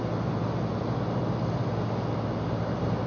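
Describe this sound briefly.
Freight train of tank wagons rolling away along the track: a steady rumble of wheels on rail with a low hum, slowly fading.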